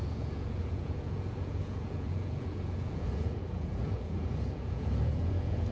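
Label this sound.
bus engine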